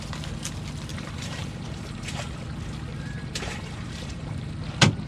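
Mesh crab trap being handled and shaken out over the water: light scattered clicks and rattles over a steady low hum, with one sharp knock near the end.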